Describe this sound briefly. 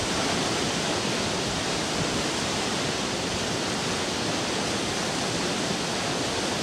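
Swollen, muddy floodwater rushing through a stone-walled river channel as steady, loud white-water noise with no breaks.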